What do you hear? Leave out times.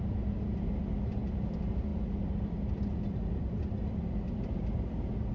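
Steady drone of a semi truck's diesel engine and road noise, heard from inside the cab while cruising at an even speed.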